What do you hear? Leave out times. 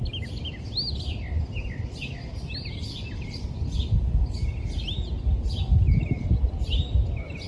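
Songbirds chirping and singing: repeated rapid trilled phrases and short rising whistled notes, one after another, over a low background noise.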